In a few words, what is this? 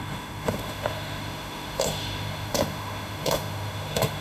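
slime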